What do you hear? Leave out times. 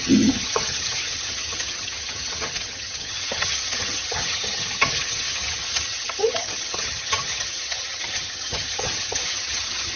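Chopped onions sizzling in a hot wok, stirred with a wooden spatula that scrapes and clicks against the pan.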